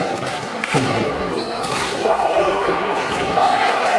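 Live sound of an indoor volleyball match in a large hall: a few sharp slaps of the ball being served and played, over continuous crowd noise with voices that swell to a held, chant-like sound about halfway through.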